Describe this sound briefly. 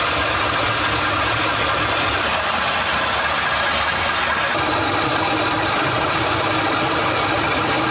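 Electric potato-grating machine running loud and steady as it grinds peeled potatoes into pulp for potato pancakes, with a rattling mechanical noise.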